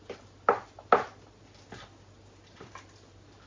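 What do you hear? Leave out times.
A spoon knocking and scraping in a plastic bowl as thick cottage-cheese dough is mixed: a few sharp clicks.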